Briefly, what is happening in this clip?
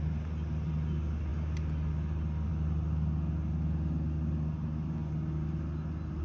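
Skid-steer loader's engine running at a steady speed: a constant low drone with no change in pitch.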